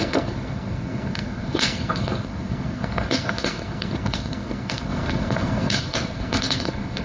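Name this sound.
footsteps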